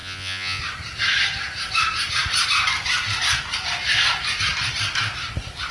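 Hacksaw cutting through a PVC pipe by hand: a faint rasp with each back-and-forth stroke, in uneven strokes.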